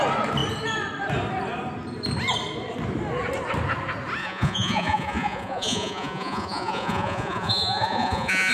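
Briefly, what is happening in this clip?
Basketball bouncing on a hardwood gym floor during play.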